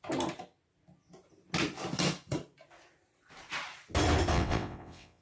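Kitchen handling sounds: a few knocks and clinks of pots and utensils, with a heavier thud about three and a half seconds in.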